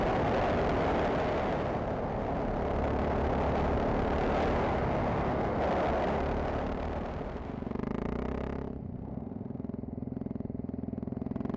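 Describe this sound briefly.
Off-road motorcycle engine running while riding a rough dirt track.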